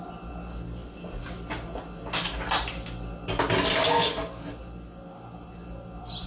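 Utensils and dishes clattering at a kitchen sink as a cutting board and knife are handled: a few sharp knocks, then a louder rattling clatter about three and a half seconds in. A short high chirp sounds near the end.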